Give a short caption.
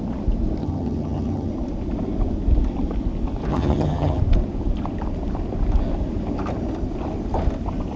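Wind buffeting the camera microphone in an uneven, gusting rumble, with faint scattered ticks from the rocking boat and the chop.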